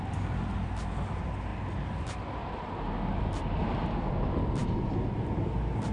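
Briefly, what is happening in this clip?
Steady rumble of road traffic on a highway bridge.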